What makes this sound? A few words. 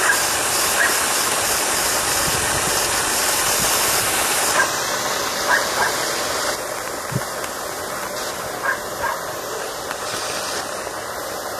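garden hose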